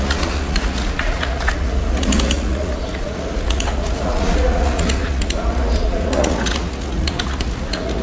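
Irregular clicks of a computer keyboard and mouse being used, over a steady low electrical hum.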